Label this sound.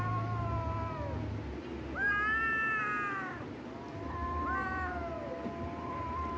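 cat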